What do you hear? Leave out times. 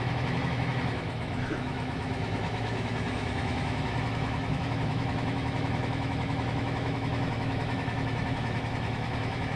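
Scania L94UB city bus engine heard from inside the cabin.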